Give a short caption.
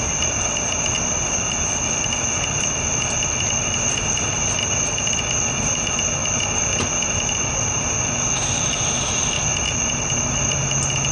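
Steady chorus of crickets trilling.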